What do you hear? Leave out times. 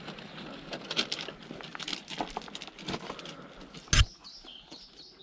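A dog and a walking person crunching over gravel, with the dog sniffing as it searches and a rope long line rustling in the hand.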